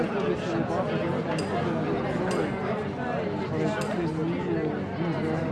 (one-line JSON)
{"title": "Super Fourchette, Rue des Hirondelles, Bruxelles, Belgique - Conversations in the street before a concert", "date": "2021-09-18 19:50:00", "description": "Tech Note : Sony PCM-D100 internal microphones, XY position.", "latitude": "50.85", "longitude": "4.35", "altitude": "27", "timezone": "Europe/Brussels"}